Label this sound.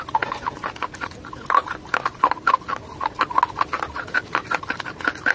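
chewing clay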